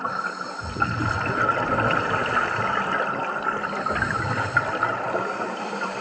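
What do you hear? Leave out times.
Scuba regulator breathing heard underwater.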